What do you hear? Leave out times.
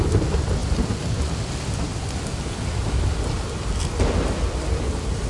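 A stormy water soundscape.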